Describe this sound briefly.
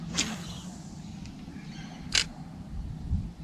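Spinning rod being cast from a boat.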